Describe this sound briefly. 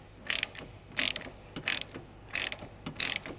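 Hand socket ratchet clicking as it tightens the sway bar bushing mount bolts.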